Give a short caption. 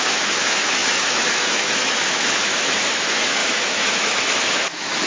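Waterfall pouring over rock into a pool: a steady, loud rush of falling water, dipping briefly a few times.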